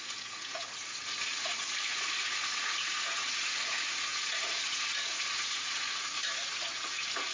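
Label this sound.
frying onions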